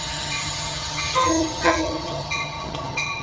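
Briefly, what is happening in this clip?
Metra bilevel commuter train approaching with its cab car leading.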